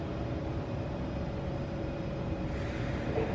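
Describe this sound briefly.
Interior of a stationary C151 metro car after its doors have shut: a steady low rumble of the train's onboard equipment.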